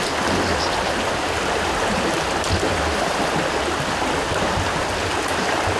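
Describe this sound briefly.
Steady outdoor background hiss with no voices, broken only by a few faint ticks.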